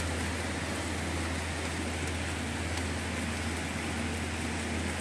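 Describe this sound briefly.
Steady outdoor background noise: a constant low hum under an even hiss, with no distinct event.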